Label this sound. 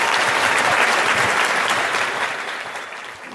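audience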